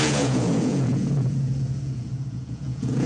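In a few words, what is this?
motorcycle exhaust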